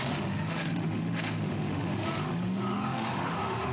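Demolition derby cars' engines running and revving under load, with several sharp bangs of vehicles hitting. From about halfway through, a reversing alarm beeps on and off.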